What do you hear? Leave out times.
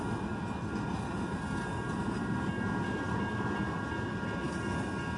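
Freight train cars rolling steadily past a grade crossing: continuous wheel-on-rail rumble and clatter, with a steady high-pitched squeal from the wheels.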